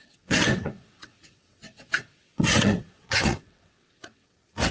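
Steel scriber drawn along a square across the end of a rectangular steel tube, scratching a line to square the end to: four short scratch strokes with light ticks between them.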